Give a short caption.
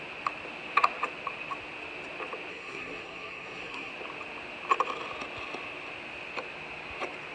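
Scattered small clicks, taps and scrapes of a scribing compass, its steel point and pencil being run along a textured wall, over a steady faint hiss.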